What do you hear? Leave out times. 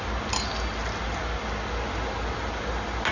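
Raw deboned chicken thigh meat being handled and gathered by hand on a plastic cutting board, soft and wet.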